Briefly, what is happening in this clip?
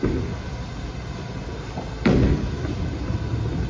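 Storm Absolute bowling ball thrown.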